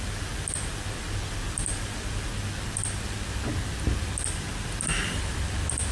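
Computer mouse clicking, about seven short sharp single clicks spaced roughly a second apart, over a faint steady low hum.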